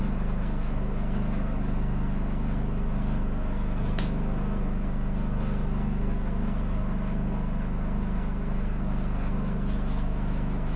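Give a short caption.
Steady machine hum with several fixed pitches, unchanging throughout, with a few faint ticks now and then.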